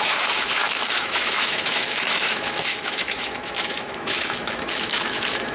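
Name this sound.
aluminium foil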